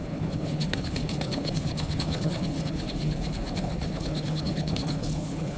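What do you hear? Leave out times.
Steel wax knife shaving a block of dental carving wax in a rapid run of short scratchy strokes.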